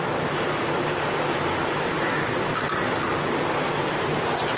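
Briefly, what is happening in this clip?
Eggs being cracked open over a bowl of spice marinade: a few faint light clicks of eggshell over a steady low room hiss.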